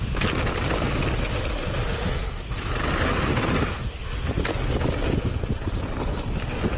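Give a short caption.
Wind buffeting the camera microphone and knobby mountain-bike tyres rumbling over a hard-packed gravel trail on a fast descent. Occasional short knocks come through as the bike goes over bumps.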